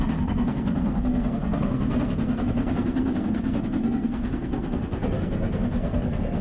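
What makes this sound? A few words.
steam locomotive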